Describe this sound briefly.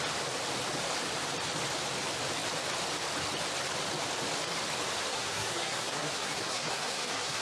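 Water of a mill stream rushing steadily through a sluice and down the channel, loud and even.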